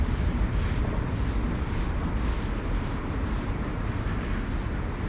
Calgary +15 Fourth & Fourth bridge
sound of the bridge on the +15 walkway Calgary
Alberta, Canada